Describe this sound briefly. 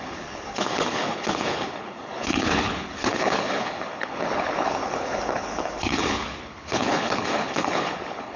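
Celtic Fireworks 'Chemical Romance' multishot cake firing volley after volley of comet and mine shots.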